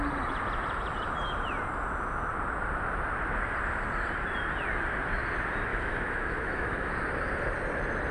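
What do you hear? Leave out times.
Steady rushing noise with a couple of short bird chirps over it.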